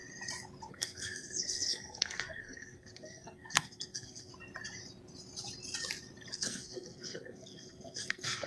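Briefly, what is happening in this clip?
Dry cement lumps crumbled and crushed by hand in a plastic basin, with powder and grit pouring down in gritty, crackling hisses.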